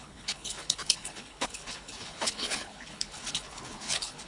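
Plastic Lego bricks clicking and knocking as they are handled and pressed together, in a quick, irregular run of faint clicks.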